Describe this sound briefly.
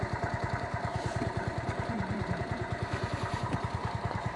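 Genata Gen Moto XRZ 125's 125 cc four-stroke single-cylinder engine idling steadily.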